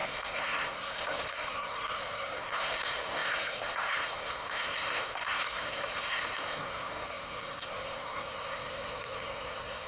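A hand rubbing and kneading raw beef chunks against a stainless steel pot: small wet squishes, clicks and scrapes, with a sharp tap about three seconds in, stopping about seven seconds in. A steady high-pitched insect drone runs behind.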